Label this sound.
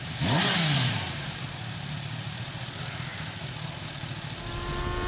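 motorcycle engine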